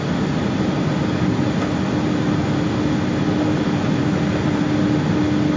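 Steady cockpit noise of an airliner taxiing on jet engines at idle, with cabin ventilation, and a steady hum that comes in about a second in.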